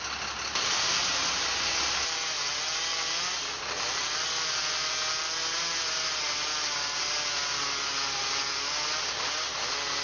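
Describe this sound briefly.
Bucket truck's engine running steadily at idle, with a wavering higher tone over it.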